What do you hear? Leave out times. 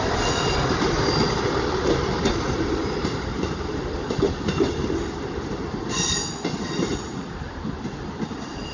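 Northern Class 158 diesel multiple unit 158849 pulling out and passing close by, its underfloor diesel engines running over a steady rumble of wheels on rail. Several brief high wheel squeals come through.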